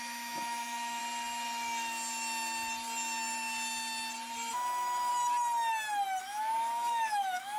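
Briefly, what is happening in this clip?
Dremel rotary tool on a flex shaft running with a carving burr, a steady high-pitched whine.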